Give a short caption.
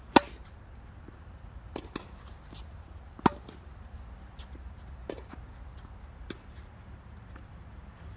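Tennis balls struck by rackets and bouncing during singles rallies.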